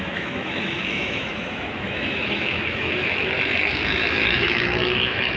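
City bus driving up the terminal lane toward the listener, its engine and tyres growing louder through the middle of the clip over a steady background of traffic rumble.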